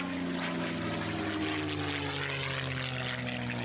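P-51 Mustang's V-12 piston engine and propeller running at high power in a flyby, the pitch falling steadily as the plane passes.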